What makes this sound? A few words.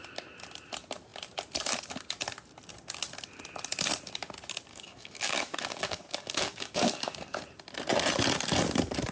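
plastic wrapper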